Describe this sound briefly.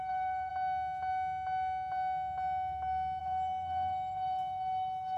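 Railway level crossing warning bell ringing in a steady repeating rhythm, a single ringing tone struck over and over while the crossing is closed, with a low traffic rumble underneath.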